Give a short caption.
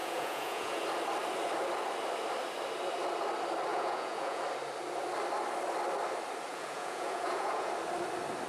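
Taipei Metro C381 subway train pulling out of the station.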